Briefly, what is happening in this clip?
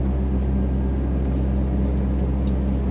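Scania truck's diesel engine running steadily under way, a low even drone heard from inside the cab, mixed with tyre and road noise.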